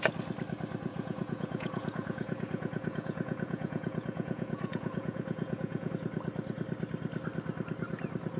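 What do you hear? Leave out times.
A small engine running steadily out of sight, with an even, rapid chugging pulse. A few sharp clicks and brief high chirps sound over it.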